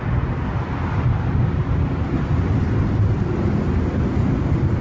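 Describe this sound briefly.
City traffic noise heard from a moving bicycle, with wind rumbling on the microphone.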